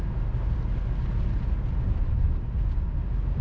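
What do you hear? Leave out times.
Inside a lorry cab on the move: the engine and the tyres on a wet road make a steady low drone.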